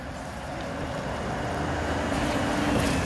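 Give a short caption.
2011 Nova Bus LFS HEV hybrid transit bus approaching and passing close by, its road and drivetrain noise growing steadily louder.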